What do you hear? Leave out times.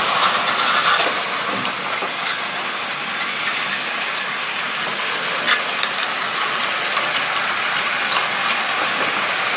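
Model railway train running on the track: a steady whirring hiss of the small electric motor and wheels on the rails, with a few scattered clicks.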